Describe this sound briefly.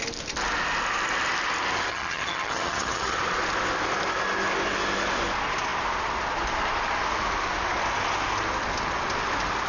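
Street-stall background noise: a steady din of traffic and city sound that shifts abruptly several times as the shots change.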